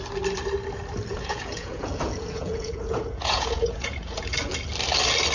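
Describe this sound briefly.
Liquid being poured from a clear plastic cup.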